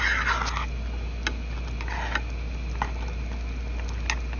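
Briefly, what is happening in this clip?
A spatula stirring chicken in a milky gravy in a pot, with short scrapes and a few sharp clinks against the pot, over a steady low hum.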